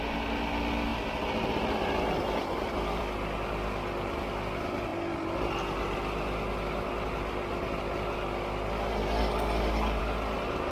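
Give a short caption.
Honda CRM250's two-stroke single-cylinder engine running under way along a dirt track, a steady engine note with small rises and falls in pitch.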